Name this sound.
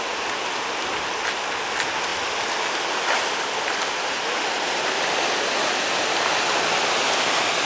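ocean waves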